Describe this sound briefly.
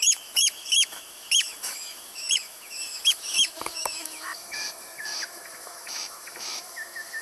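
A bird calling.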